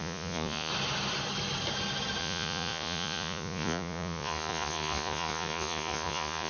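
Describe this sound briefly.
Radial-lead component auto-insertion machine running, its insertion head making a rapid, steady mechanical clatter as it fits parts into a printed circuit board.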